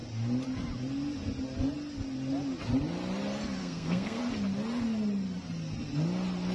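Off-road competition 4x4's engine revving up and down under load as it climbs a muddy bank. The pitch rises and falls again and again as the throttle is worked.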